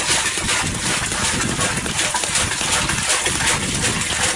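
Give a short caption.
Water pouring steadily from a plastic jerrycan's spout into a plastic barrel of water, with a quick regular pulsing through the stream.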